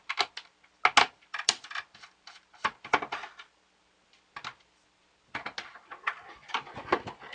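Quick clicks, taps and light plastic rattling as a small screwdriver and hands work a loosened circuit board free inside a hollow plastic toy pinball case. The clicks come in two flurries with a pause of about two seconds between them.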